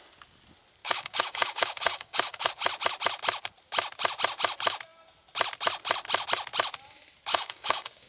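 Airsoft electric rifle firing rapid shots, about six a second, each a sharp mechanical click. The shots come in several strings with short pauses between them.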